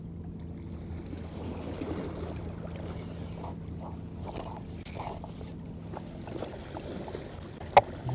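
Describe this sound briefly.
Fishing boat's engine running steadily with a low hum.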